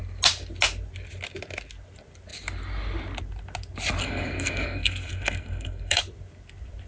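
A blade scraping and levering along the seam of a plastic USB-C charger case as it is pried open, with several sharp plastic clicks, the loudest about two-thirds of the way through.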